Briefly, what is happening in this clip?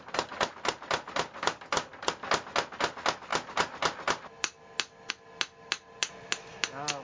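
Hammer blows on a hot kanna blade blank of steel forge-welded to iron at the anvil, forging to refine the steel's grain. The blows ring sharply.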